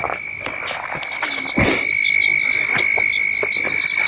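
Night chorus of frogs and insects: a steady high-pitched trill with rapid pulsing calls over it, thicker in the second half. A few scattered clicks, the strongest about two seconds in.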